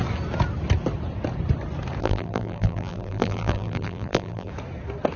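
Aerial fireworks display: a rapid, irregular volley of bangs and crackles, several a second, over a continuous low rumble.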